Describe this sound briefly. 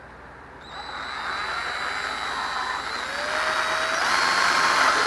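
Cordless drill with an 11/64 bit drilling through thin plastic.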